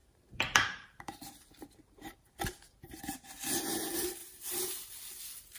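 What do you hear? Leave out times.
Foam beads poured from a plastic bottle into a glass dish of slime, heard as spells of dry, steady hiss, between sharp clicks and crinkles from plastic containers being handled.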